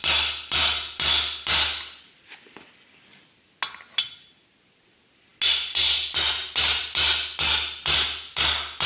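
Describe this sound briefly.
A hammer tapping on a socket and extension, driving a new bearing into the bore of a Kawasaki 15F jet pump housing.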